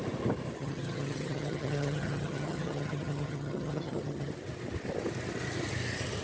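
Steady low engine and road rumble heard from inside a moving car.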